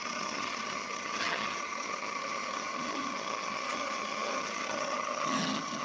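Drain-cleaning machine spinning its cable inside a clogged kitchen sink drain line, a steady mechanical whir with a constant whine and rattle.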